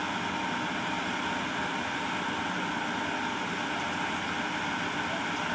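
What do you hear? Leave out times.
Heavy diesel machinery, an excavator and a mobile crane, running steadily under load while holding up a plant structure.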